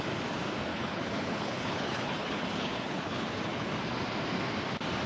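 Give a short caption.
Beechcraft 1900D twin-turboprop climbing out just after takeoff: a steady, loud roar of its engines and propellers at takeoff power.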